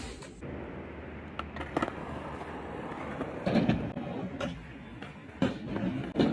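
Skateboard wheels rolling on concrete, with several sharp clacks of the board hitting the ground. The loudest clacks come about three and a half seconds in and near the end.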